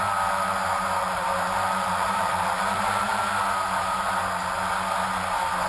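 A drone's motors and propellers whining steadily in flight, heard from its own onboard camera, with the pitch wavering slightly.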